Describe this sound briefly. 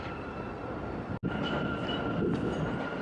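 New York City subway train running on the tracks, its wheels squealing in high-pitched tones that come and go over a steady rumble and whine from the cars.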